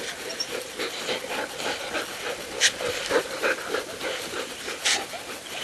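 Eurohound sled dog panting, out of breath from chasing a ball, with a couple of short sharp clicks about two and a half and four and a half seconds in.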